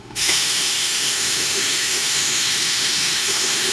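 Kitchen tap running in a steady stream onto a glass microwave turntable plate held in the sink, rinsing off soap suds. The water comes on about half a second in, just after a light clink of the plate.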